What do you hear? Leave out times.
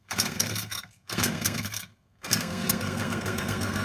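A 25cc two-stroke weed-eater engine in a model boat being pull-started: about six quick pulls on the recoil starter, each a short rattling burst.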